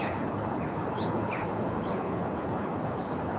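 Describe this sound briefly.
Outdoor ambience: a steady background hiss with scattered short bird chirps that fall in pitch.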